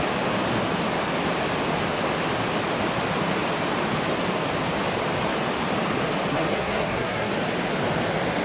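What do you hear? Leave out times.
Steady rush of creek current running over rocks and rapids.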